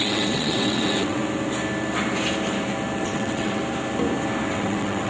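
Steady hum of running workshop machinery, holding several steady tones, with an abrupt change in the background about a second in and a few faint knocks later.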